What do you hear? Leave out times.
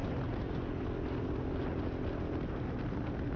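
Yamaha Raptor 350 quad bike's single-cylinder four-stroke engine running under way on the road.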